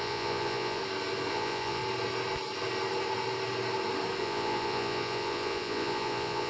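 KitchenAid stand mixer's motor and gear drive running steadily at an even pitch, turning the spiralizer attachment as it spiral-cuts a zucchini.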